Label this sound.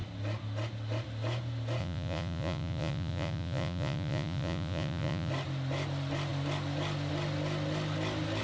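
tractor engine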